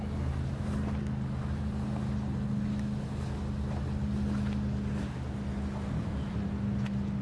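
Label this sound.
motorboat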